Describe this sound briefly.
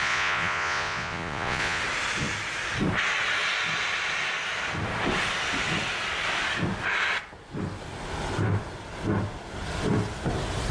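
Steam locomotives hissing steadily, with the hiss surging louder several times.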